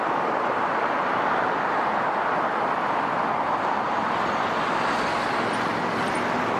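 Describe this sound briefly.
Jet airliner engines: a steady, even rush of noise. It comes from a jet climbing away after takeoff and a Japan Airlines Boeing 777-200ER moving along the runway.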